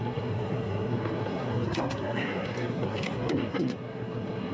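A few sharp metallic clicks and clinks from popping the retaining clip off a transmission cooler line fitting at the radiator: one about two seconds in, then a brief scrape, then three more clicks around three and a half seconds. A steady low hum runs underneath.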